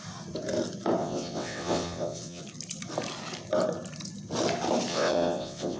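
A hand mixing wet rice-flour and wheat-flour batter in a steel bowl: squelching strokes at irregular intervals, a few of them louder.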